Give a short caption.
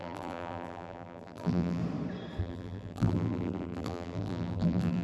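Badminton rally: a run of sharp racket hits and thuds of players' feet on the court.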